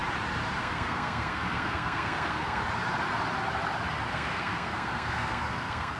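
Steady outdoor background noise: an even hiss with a low rumble underneath, unchanging throughout.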